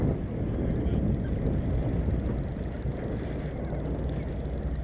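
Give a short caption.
Charter boat's engine droning steadily under way, with water rushing and splashing along the hull. Short faint high chirps come now and then over the drone.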